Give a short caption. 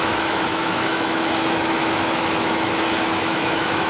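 Grinding spindle running with an abrasive cup wheel wet-grinding the face of an automatic-transmission bell housing under oil and emulsion: a steady hiss over a constant motor hum, in the spark-out pass with no further feed.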